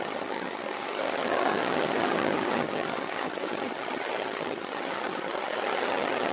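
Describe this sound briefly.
Steady rushing noise on a station platform beside a standing electric commuter train with its doors open, with wind on the microphone.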